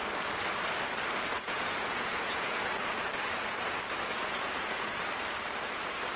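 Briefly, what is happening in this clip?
Cuttlefish frying in hot oil, a steady sizzle with no let-up.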